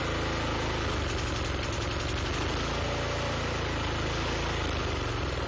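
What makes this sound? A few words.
tiller engine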